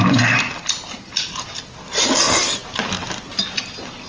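Eating with chopsticks from a plastic self-heating hotpot tray: light clicks of chopsticks and dishes, and a slurp of noodles about two seconds in.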